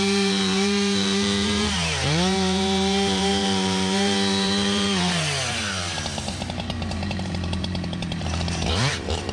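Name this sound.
chainsaw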